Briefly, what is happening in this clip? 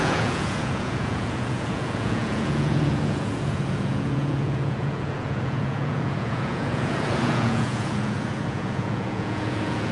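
Road traffic on a city street: a steady rush of engines and tyres from passing cars, a small truck and motorcycles.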